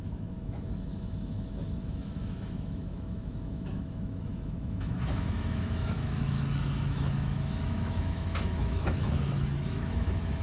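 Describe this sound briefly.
Steady rumble and hum of an NS DDZ double-deck electric train, heard inside the driver's cab.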